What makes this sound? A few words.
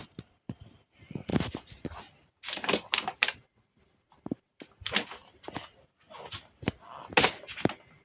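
knocks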